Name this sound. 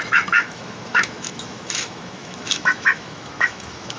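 duck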